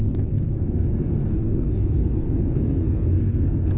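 Steady low rumble of a jet airliner's engines and cabin noise heard from a window seat while the plane rolls along the ground, with a few brief rattles about four seconds in.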